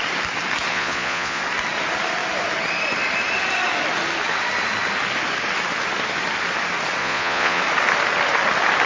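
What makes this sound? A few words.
applause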